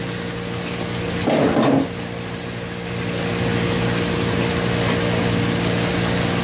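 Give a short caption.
Stainless steel cooking pot simmering on a gas stove, a steady low bubbling and hum, with scattered sharp metal clinks of pot and ladle.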